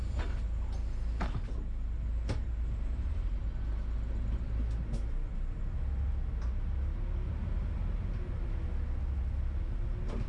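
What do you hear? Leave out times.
City bus driving on a snowy street: a steady low engine and road rumble, with a fainter whine that rises and falls in pitch as it speeds up and slows.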